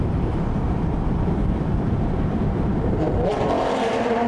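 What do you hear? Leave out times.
Lamborghini Gallardo V10 with a hybrid Capristo and IPE aftermarket exhaust accelerating hard in a road tunnel.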